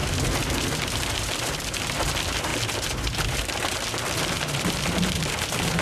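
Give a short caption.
Heavy rain in a tornado's rear-flank downdraft winds pounding a vehicle as it drives through.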